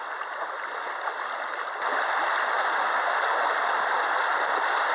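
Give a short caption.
River water rushing over a shallow riffle around a kayak, a steady rush with small scattered splashes.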